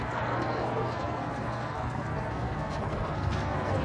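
Road traffic: a motor vehicle's low engine hum over a hiss of road noise, growing louder near the end.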